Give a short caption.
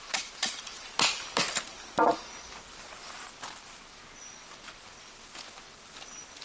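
Wood being chopped.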